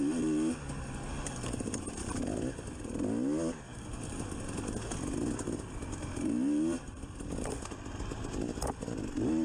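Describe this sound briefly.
A 250 cc enduro dirt bike engine revving up and dropping back again and again as the throttle is worked.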